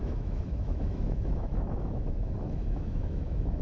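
Freight train cars rolling past close by: a steady loud rumble with the irregular clatter of steel wheels on the rails.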